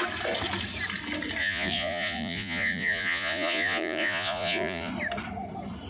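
Soaked rotis being squeezed by hand in a steel bowl: wet squelching with water dripping and splashing, to wring the water out of the bread. Small birds chirp over it, in short rising notes repeated throughout.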